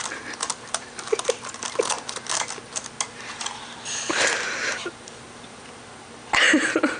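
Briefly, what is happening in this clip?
A baby slapping and tapping at an HP laptop's keyboard: bursts of quick plastic key clicks with short pauses, and a few louder knocks.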